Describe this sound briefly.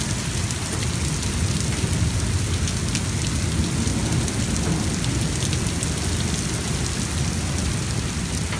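Steady rain falling on wet pavement, with thunder rumbling low underneath throughout a thunderstorm.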